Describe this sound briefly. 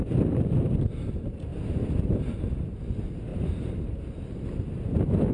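Wind buffeting the microphone of a camera on a moving mountain bike.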